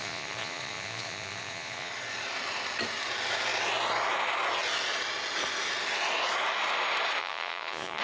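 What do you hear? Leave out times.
Handheld gas torch burning with a steady loud hiss while it heats a rust-seized wheel speed sensor nut.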